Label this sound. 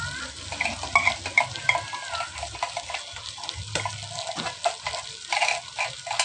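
frying food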